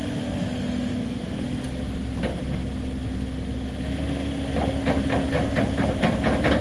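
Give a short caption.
Caterpillar 308 E2 CR mini excavator's diesel engine running steadily, with three louder stretches as it works under hydraulic load and moves, carrying a dense rapid clatter.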